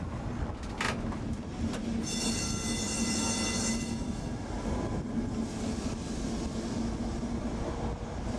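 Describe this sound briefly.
Electric Lisbon tram heard from on board as it runs along street track: a steady hum and rumble of motor and wheels on rail, with occasional sharp clicks.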